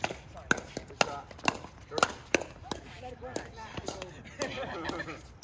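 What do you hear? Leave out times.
Pickleball rally: sharp hollow pops of paddles striking a plastic pickleball, and the ball bouncing on the hard court.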